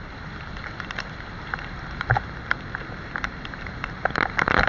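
Hurricane wind and driving rain, faint and muffled, with scattered sharp ticks and knocks close to the microphone and a loud cluster of them about four seconds in.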